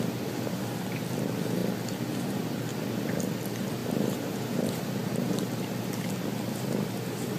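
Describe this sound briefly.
Kitten purring faintly and steadily, swelling and fading at a slow, regular pace.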